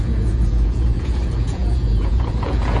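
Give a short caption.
Electric mobility scooter running.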